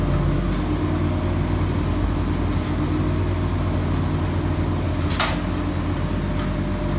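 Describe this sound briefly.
Tractor engine running steadily under load while driving a McHale C460 straw chopper, whose rotor blows chopped straw out as bedding.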